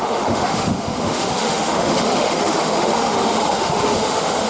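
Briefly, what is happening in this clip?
Class 66 diesel-electric freight locomotive passing at speed, its diesel engine giving way to a long run of freight wagons rattling and clattering over the rail joints.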